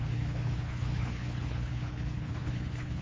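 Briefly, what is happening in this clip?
A distant boat engine running with a steady low drone, over small waves lapping at the water's edge.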